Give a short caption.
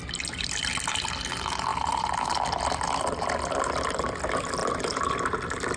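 A milky drink poured from an IKEA vacuum flask in a steady stream into a ceramic mug, splashing and filling it.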